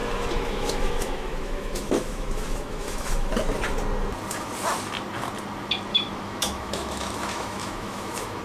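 Handling noise with a few light knocks and clicks. A low hum drops away about four seconds in, and two very short high chirps sound about six seconds in.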